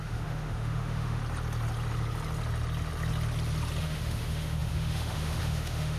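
Outboard motor of a small open motorboat running steadily underway, a constant low drone with the hiss of water and air beneath it.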